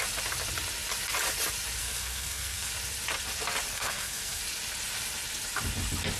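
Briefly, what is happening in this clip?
A spoon stirring and scraping dip sauce in a bowl, with scattered clicks and a few sharper knocks of the spoon against the bowl, over a steady hiss.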